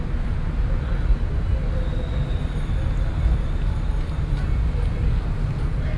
Evening in the park, Binaural recordings, Zoom H4n+ Soundman OKM II